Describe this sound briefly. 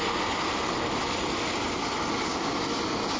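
Airbus A350-900's twin Rolls-Royce Trent XWB turbofans at takeoff thrust: a loud, steady jet roar through the takeoff roll and climb-out.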